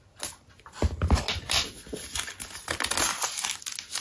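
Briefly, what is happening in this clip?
Plastic shrink-wrap being peeled and torn off a cardboard slipcase by hand: irregular crinkling and crackling with short pauses between, busier in a couple of stretches.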